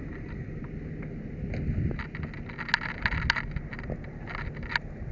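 Steady low rumble of wind on the microphone and the fire engine's idling diesel. From about two to five seconds in there is a quick run of clicks and clanks from a firefighter's gear as he walks.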